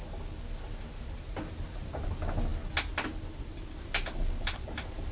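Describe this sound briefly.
ASEA elevator, modernised by Hissen AB, travelling in its shaft.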